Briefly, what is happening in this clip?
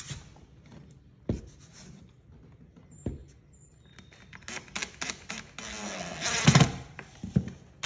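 A few light knocks.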